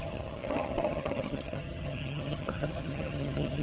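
Longboard wheels rolling over a brick-paver path: a steady rough rumble, with a few sharp clicks about a second in.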